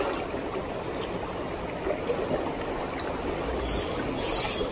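Steady wash of a fast river current running over shallows. From about four seconds in, a spinning reel is cranked in short spells, a light high whir over the water.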